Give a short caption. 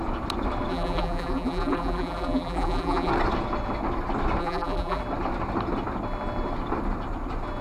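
Škoda 30Tr trolleybus heard from the cab.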